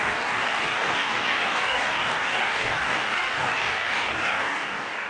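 Audience applause, steady and even, tailing off slightly near the end.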